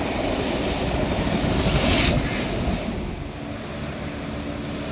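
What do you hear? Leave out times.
A heritage train sounds its whistle.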